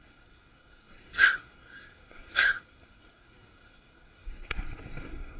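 An animal, most likely a dog, barking twice, about a second apart. A low rumble with clicks and knocks starts near the end.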